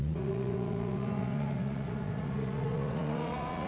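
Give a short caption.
Mod Lite dirt track race car's engine, heard from inside the cockpit.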